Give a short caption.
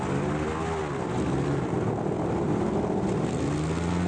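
Airboat engine and large air propeller running loudly.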